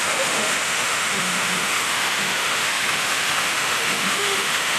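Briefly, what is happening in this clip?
Small waterfall splashing steadily down a rock face into a pool, a constant rush of falling water.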